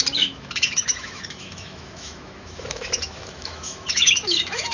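A flock of budgerigars chirping and chattering in a wire cage. There is a burst of rapid chirps at the start, a quieter stretch, then more chirps and warbles near the end.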